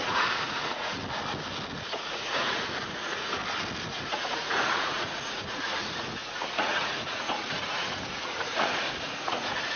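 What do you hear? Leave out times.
A 15-inch gauge steam locomotive pulling away slowly with its train.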